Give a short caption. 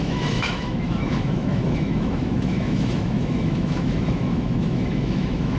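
Inside a Metro-North Comet V commuter rail coach rolling slowly along the platforms into a terminal: a steady low rumble of the wheels and running gear on the track, with a few clicks from rail joints or switches.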